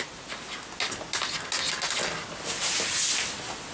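A few sharp clicks and light knocks from an RC truck's wheel being handled and taken off, then a brief soft rustle near the end.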